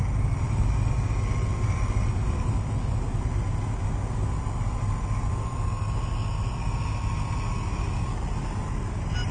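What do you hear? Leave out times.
Steady low rumble with the faint whine of a Multiplex EasyStar's brushless 400F electric motor, wavering slowly in pitch as the plane flies.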